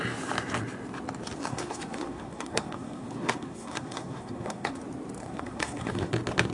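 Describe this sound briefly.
Fingernails prying at the seam of a Garmin nüvi GPS's plastic case: a run of small, irregular plastic clicks and scratches.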